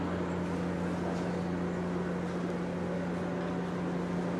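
Vessel machinery running with a steady, loud low drone and a constant hum that does not change.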